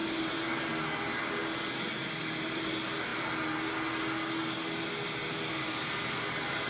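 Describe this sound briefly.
Hoover WindTunnel Supreme U5458-900 upright vacuum running on its 12-amp Maytag-era motor, with the brush roll turning as it is pushed across carpet. It runs smoothly, a steady motor hum whose pitch wavers slightly now and then.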